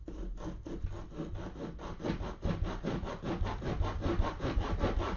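Victorinox Ranger 55 folding pocket-knife saw cutting through a dry, weathered branch in rapid, even back-and-forth strokes, stopping near the end. The saw bites through cleanly.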